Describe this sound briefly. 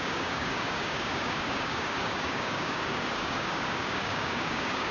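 Heavy rain falling steadily, splashing into puddles and onto water-filled plastic drums.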